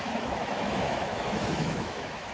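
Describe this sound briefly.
A high-speed Indian Railways express of LHB passenger coaches running through a station at speed, its wheels rumbling and clattering on the rails.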